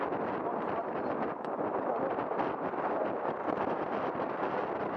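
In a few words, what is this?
wind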